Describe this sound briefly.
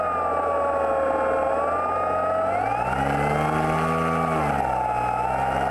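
Motor of a radio-controlled Macchi M.33 model flying boat running close up as it taxis on the water.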